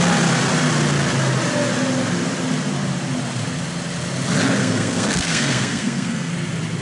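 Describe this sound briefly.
Ford Ranger race truck's 347 small-block Ford V8 on a chassis dyno.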